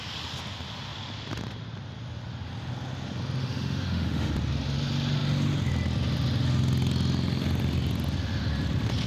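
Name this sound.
motorcycle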